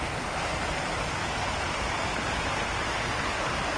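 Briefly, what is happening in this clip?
Fountain jets splashing back into their basin: a steady, even rush of falling water.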